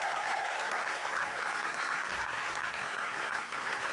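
Theatre audience applauding steadily as a band concert ends, with a held high note from someone in the crowd in the first second.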